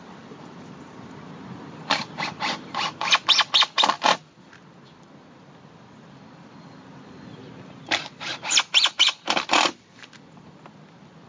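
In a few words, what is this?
power drill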